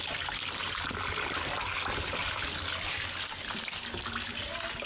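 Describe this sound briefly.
Scattered knocks and clatter of kitchen handling.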